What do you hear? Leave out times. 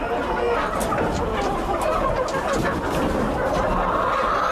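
Flock of Silver Spangled Appenzeller Spitzhauben chickens clucking and calling.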